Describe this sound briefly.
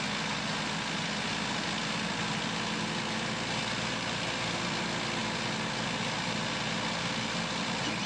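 Mecalac 12MSX wheeled excavator-loader's 60 kW diesel engine running steadily while its hydraulic arm and bucket move, the engine note shifting slightly in pitch a few times.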